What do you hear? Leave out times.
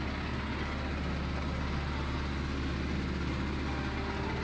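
Tractor diesel engine running steadily, heard from inside the cab, while it pulls a disc harrow through grain stubble.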